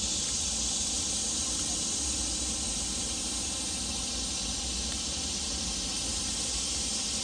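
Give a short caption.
Steady, high-pitched drone of a chorus of insects.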